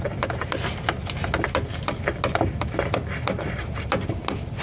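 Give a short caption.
A new spin-on oil filter being turned onto its threaded mount by hand: a run of light, irregular clicks and ticks as the hand works the filter and brushes the parts around it.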